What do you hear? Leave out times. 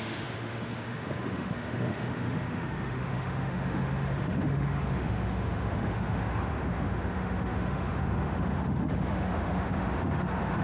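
EMD GP40-2 diesel locomotive's turbocharged 16-cylinder engine running steadily at low throttle as the locomotive moves slowly.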